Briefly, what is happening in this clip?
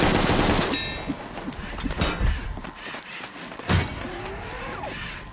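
Gunfire: a few separate sharp shots.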